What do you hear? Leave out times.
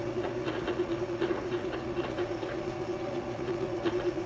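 VEVOR DP12VL benchtop drill press running at about 800 RPM on its 5A induction motor, a 5/16 inch bit cutting into 1/4 inch steel with an irregular crackle over the steady motor hum.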